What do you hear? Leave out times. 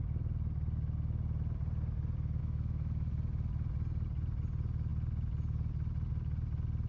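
2014 BMW R nineT's air/oil-cooled boxer twin running steadily at low revs.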